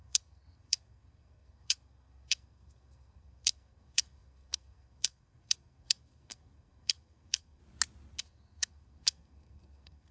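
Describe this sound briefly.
A flint rock struck again and again against the spine of a high-carbon steel Mora bushcraft knife to throw sparks onto char cloth.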